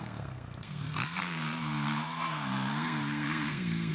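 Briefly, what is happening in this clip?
Suzuki RM-Z450 motocross bike's single-cylinder four-stroke engine revving hard and backing off again and again as it is ridden, its pitch rising and falling with the throttle over several passes.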